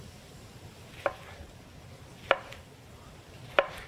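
Chef's knife slicing a lemon on an end-grain wooden cutting board: three sharp knocks of the blade hitting the board, evenly spaced about a second and a quarter apart, over a faint steady hiss.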